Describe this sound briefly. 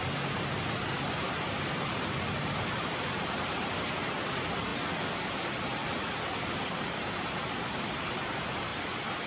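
Steady rain falling on trees and foliage, a dense, even hiss that does not let up.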